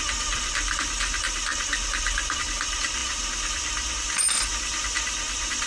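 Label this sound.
electric drill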